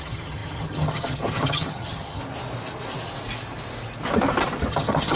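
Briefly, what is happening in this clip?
Small metallic clicks and taps as a nut is worked onto a threaded steel bolt.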